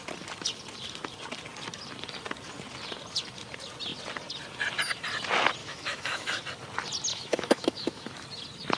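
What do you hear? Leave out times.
Birds chirping and calling in short high notes.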